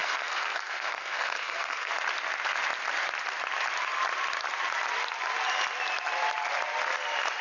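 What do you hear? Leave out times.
Concert audience applauding: dense, steady clapping from a large crowd.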